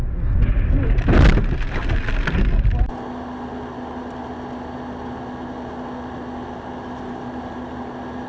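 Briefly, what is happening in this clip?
Dashcam recordings of cars on the road with crash impacts.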